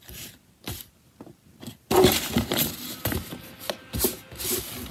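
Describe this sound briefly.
Paper rustling and crinkling in short irregular bouts as handmade paper blind bags are picked up and laid out in a row.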